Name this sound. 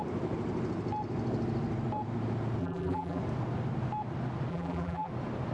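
fire truck siren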